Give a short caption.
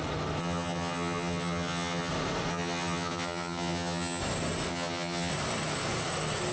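Giant BelAZ mining dump truck driving past.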